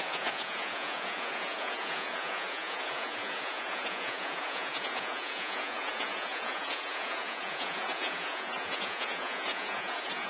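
Paper take-away box forming machine running: a steady, dense mechanical noise with faint scattered clicks.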